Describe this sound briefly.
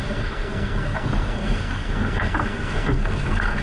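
Water rushing along the hull of a racing sailboat heeled hard over in choppy seas, with wind buffeting the microphone.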